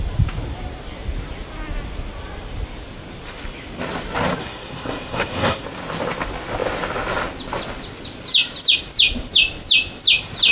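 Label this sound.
bird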